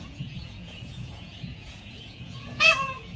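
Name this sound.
peafowl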